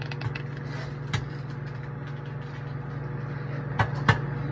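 A steady low hum with a faint higher tone above it. There are a few light ticks near the start, a click about one and a half seconds in, and two sharper knocks near the end.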